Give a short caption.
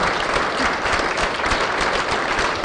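An audience applauding, many hands clapping at once in a dense, steady patter that starts abruptly.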